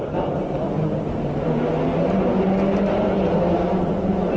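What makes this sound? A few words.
car engine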